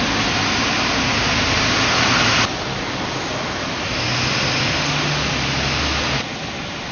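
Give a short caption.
Steady background traffic and car noise with indistinct voices, shifting abruptly in level and character several times.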